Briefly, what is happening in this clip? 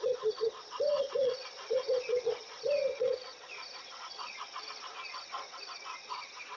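Wild bird calls and insects.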